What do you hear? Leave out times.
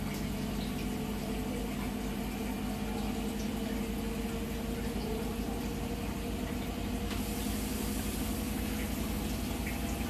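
Water spraying from a handheld shower head onto a tiled bathroom wall.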